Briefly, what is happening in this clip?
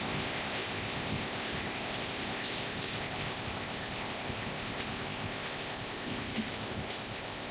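Heavy rain falling steadily through tree foliage.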